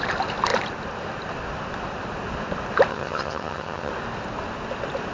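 Shallow water lapping and sloshing quietly among shoreline rocks, with a few small splashes in the first second and one more about three seconds in.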